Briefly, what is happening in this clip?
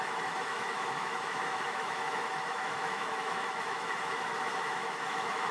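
Steady rushing roar of a gas burner heating a stainless brew pot of decoction mash.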